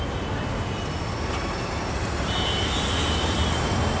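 Heavy city road traffic: a dense, steady rumble of many engines, with a brief high-pitched tone about two seconds in.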